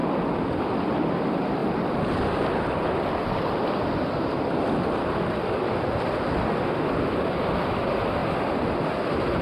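Rushing, churning whitewater of a river rapid, heard close up from a kayak running through it: a steady, even roar of water.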